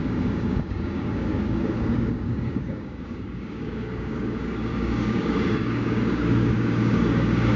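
Boeing 777-300ER's GE90 jet engines running at taxi power: a steady rumble with a low hum, growing louder over the second half as the airliner rolls closer.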